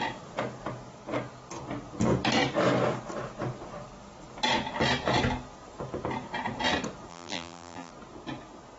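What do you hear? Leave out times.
Plastic K'nex rods and connectors clicking and snapping together as they are fitted by hand, in irregular bursts of clicks and rattles.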